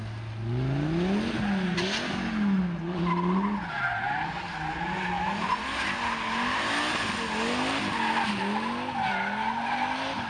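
Car doing donuts: the engine revs up and down about once a second while the tyres squeal continuously.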